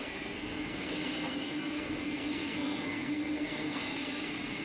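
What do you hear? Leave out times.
Container freight train's wagons rolling past at close range: a continuous noise of steel wheels on the rails with steady ringing tones over it.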